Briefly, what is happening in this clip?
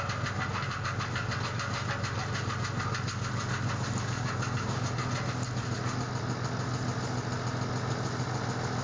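PTO-driven wood chipper and the engine powering it, running steadily.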